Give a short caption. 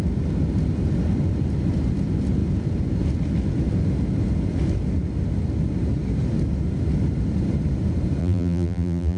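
Boeing airliner's jet engines spooling up to takeoff thrust, heard from inside the cabin.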